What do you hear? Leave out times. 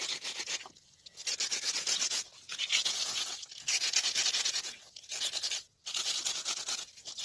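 Whole tilapia scrubbed with salt against a rough stone slab to take off the scales.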